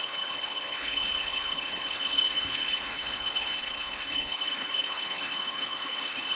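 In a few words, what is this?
tone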